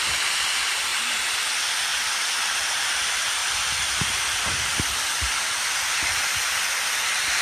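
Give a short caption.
Water pouring down a stone-lined chute at a hot spring source, a steady rushing hiss.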